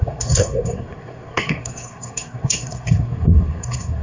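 Fanshun FK1000 spinning reel being taken apart with a small screwdriver: scattered quiet metal clicks and taps of the tool and reel parts, with a soft knock a little past halfway.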